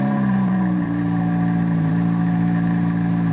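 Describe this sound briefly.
2018 Honda Civic Si's 1.5-litre turbocharged four-cylinder running through the stock exhaust at a steady fast idle just after a cold start.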